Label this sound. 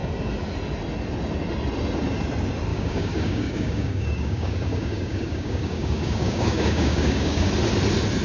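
freight train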